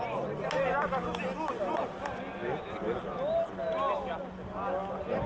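Several voices shouting and calling at once, overlapping and indistinct, from players and people on the sideline of a rugby match. A single sharp click about half a second in is the loudest sound, followed by a few fainter clicks.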